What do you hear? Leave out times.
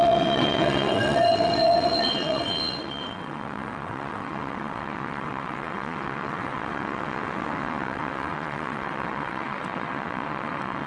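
Alstom Citadis tram pulling away and passing, its steel wheels squealing on the rails in several high, steady tones.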